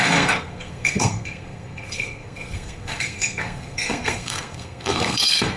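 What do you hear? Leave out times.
Metal shelf poles of a storage rack clinking and knocking as they are handled and fitted together: a run of sharp clanks with a short metallic ring.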